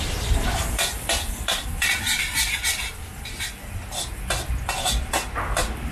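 Metal spatula scraping and clinking against a metal wok during stir-frying, in irregular strokes with a short metallic ring. There is a lull in the strokes about two and a half to three and a half seconds in.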